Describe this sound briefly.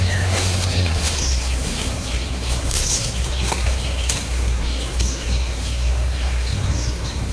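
Birds chirping in short high calls scattered throughout, over a steady low rumble, with a few light clicks.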